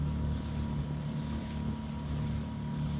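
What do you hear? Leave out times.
Motor of a Pelican Bass Raider 10E fishing boat running steadily under way, a low drone with a thin high whine over it. Water rushes past the hull and wind buffets the microphone.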